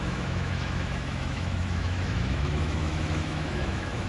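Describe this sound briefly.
1998 Plymouth Prowler's 3.5-litre V6 pulling away and driving off.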